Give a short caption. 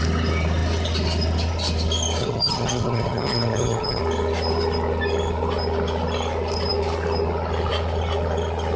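Deutz-Fahr M620 tractor engine running steadily under load while pulling a reversible plough with a packer roller: a steady low drone.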